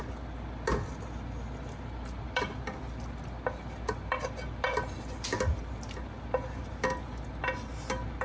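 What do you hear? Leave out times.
Wooden spoon scraping and knocking against a metal frying pan as sliced sausage is pushed off it into a pot of broth.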